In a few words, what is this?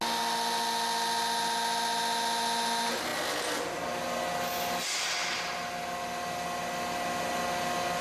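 hydraulic press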